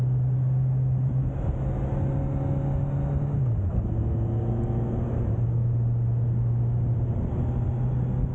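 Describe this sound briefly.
Suzuki GSX1250FA's inline-four engine running at steady riding revs under a haze of wind and road noise.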